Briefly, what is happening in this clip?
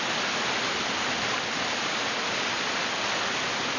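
A small waterfall spilling over a mossy rock face, its water rushing with a steady, even hiss.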